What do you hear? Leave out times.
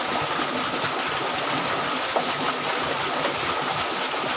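Steady rushing of water flowing along a concrete irrigation canal, with a faint steady high tone.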